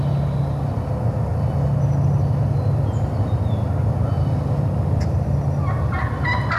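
Wild turkey gobbler gobbling about five and a half seconds in, a loud, rapidly pulsed call. Before it there is only a steady low background rumble with a few faint high bird chirps.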